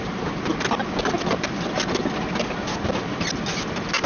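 Kitchen work sounds: scattered short clicks and knocks at an irregular pace over a faint steady hum.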